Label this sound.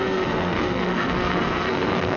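drone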